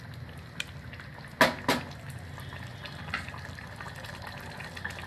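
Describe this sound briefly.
Prawn gravy of tomato and yogurt bubbling at a steady boil in a steel pot, a constant low burble of popping bubbles while the prawns cook through.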